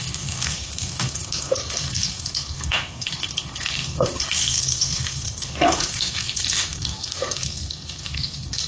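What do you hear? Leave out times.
Slices of lung frying in hot oil in a nonstick pan: a steady sizzle.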